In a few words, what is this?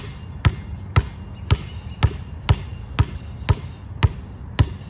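basketball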